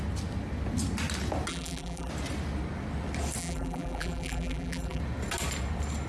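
Scattered clicks and light clinks as electrical cables and their connector plugs are handled and knock together, the sharpest one about five and a half seconds in, over a steady low hum.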